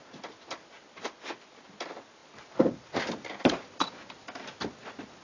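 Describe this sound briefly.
Footsteps on an aluminium scaffold walk-board and old loose wooden loft floorboards.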